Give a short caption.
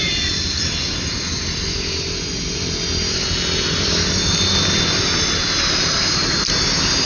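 MJX F45 radio-controlled helicopter flying at a distance: a high, thin whine from its electric motor and rotor that wavers up and down in pitch, over a low rumble of wind.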